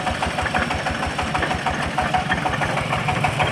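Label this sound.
engine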